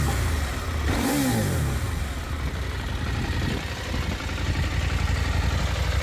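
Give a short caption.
KTM 790 Adventure R's parallel-twin engine idling steadily.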